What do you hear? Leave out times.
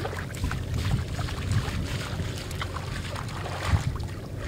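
Fish thrashing in a shallow, muddy trickle of water, making faint, irregular splashes and sloshing.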